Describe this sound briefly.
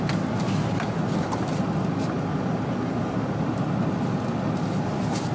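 Steady engine and road noise inside a moving car's cabin.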